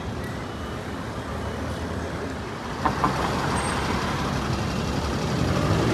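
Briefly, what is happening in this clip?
Steady street traffic noise, engines and tyres.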